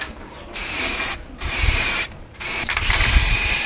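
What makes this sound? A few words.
wire wheel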